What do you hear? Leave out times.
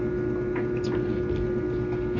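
A steady electrical hum, with a few faint clicks.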